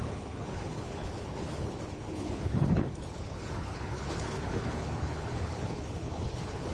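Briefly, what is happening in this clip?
A KSRTC bus in motion, with steady engine and road rumble.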